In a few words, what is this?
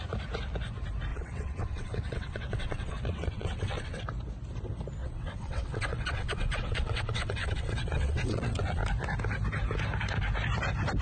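dog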